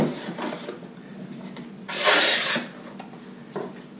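Cardboard shipping box handled and set down on a glass tabletop: a few light knocks, then a short scraping rub of cardboard about halfway through.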